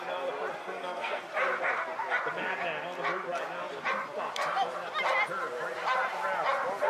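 Dogs barking repeatedly amid people's voices.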